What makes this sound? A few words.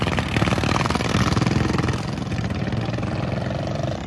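lawn mower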